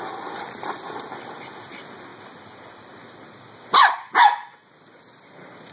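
Three-month-old Pembroke Welsh Corgi puppy barking twice, two short high-pitched yaps about half a second apart about three and a half seconds in.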